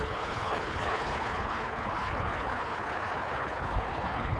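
Airbus A320neo jet engines running steadily on the landing rollout, heard in the open with gusts of wind buffeting the microphone.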